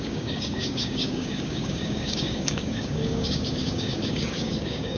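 Rural outdoor ambience with a low steady background and several quick runs of short high chirps from small animals, plus a single sharp click about two and a half seconds in.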